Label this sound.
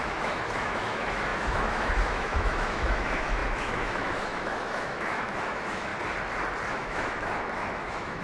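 audience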